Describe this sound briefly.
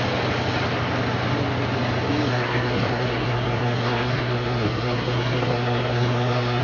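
Arctic Cat ATV's engine running as the machine is ridden, a steady drone with a rushing noise over it.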